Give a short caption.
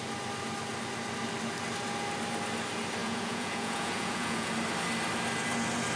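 CSX GE diesel locomotives pulling a double-stack intermodal train across a steel girder bridge, their engine drone growing louder as they pass.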